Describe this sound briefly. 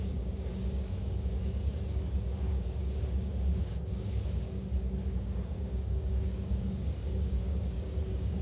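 Compressed-air spray guns hissing in on-and-off bursts as a glass coating is sprayed onto the car, over a steady low droning hum.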